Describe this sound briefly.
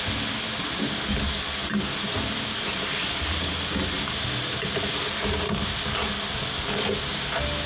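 Bammies (cassava flatbreads) frying in a nonstick pan with a steady sizzle. A few sharp clicks and scrapes come from a metal fork against the pan as the pieces are turned over.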